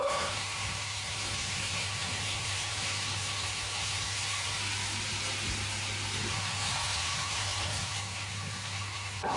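Food sizzling gently in a pan on the stove, a steady hiss. A short, loud rising squeal comes right at the start, and a brief clatter near the end.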